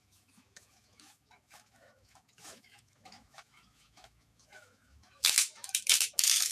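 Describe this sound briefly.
A wooden cooking stick scraping and knocking against a metal pot on a charcoal stove.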